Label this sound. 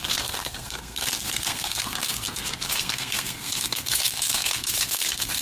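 foil wrapper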